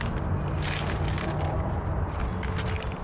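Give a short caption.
Rustling and scraping as a tarp's back is pulled tight on its cord and stake, scattered short rustles over a low steady rumble.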